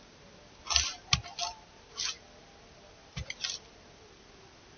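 A few faint, scattered clicks of keys being pressed on a computer keyboard: one group about a second in, another at about two seconds, and a short cluster past three seconds.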